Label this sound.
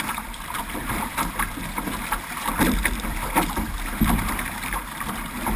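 canoe paddling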